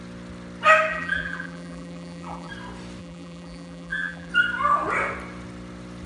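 A dog yipping: a short cluster of high yips about half a second in, the loudest sound, and another cluster between about three and a half and four and a half seconds in, over a steady low hum.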